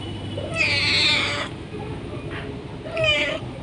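A calico cat meowing twice: one long meow about a second in and a shorter one near the end.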